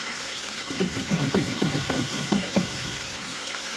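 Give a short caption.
Battered crappie deep-frying in hot oil, bubbling and sizzling.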